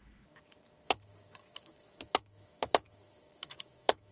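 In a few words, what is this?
hand tool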